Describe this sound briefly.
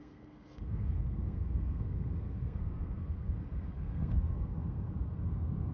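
An electric power tool's motor hums steadily, dropping slightly in pitch.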